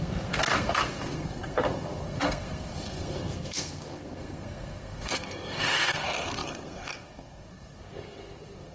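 Steel chasing punches and a chasing hammer clinking as they are handled and laid down: about eight sharp, irregularly spaced metallic clicks, with a short scrape about six seconds in.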